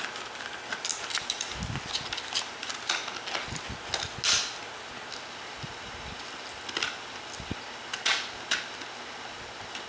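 Shiba Inu puppy gnawing a knotted rawhide bone: irregular sharp clicks and crunches of teeth on the hard rawhide, the loudest about four seconds in.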